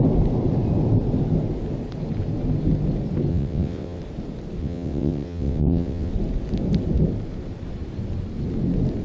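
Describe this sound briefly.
Rolling thunder.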